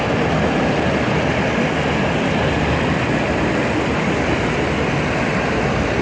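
Shallow mountain creek rushing over rocks: a steady wash of water.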